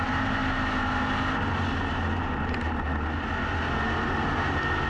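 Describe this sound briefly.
Factory Stock dirt-track race car's engine running hard under racing load, heard from inside the cockpit. It is loud and steady.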